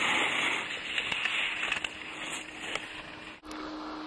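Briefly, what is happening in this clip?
Slalom skis carving and scraping across hard snow in uneven bursts, one with each turn, with sharp clacks as plastic slalom gates are knocked aside.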